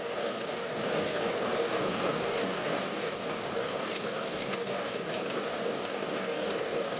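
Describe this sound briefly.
Steady rain falling on a window and its wooden cornice.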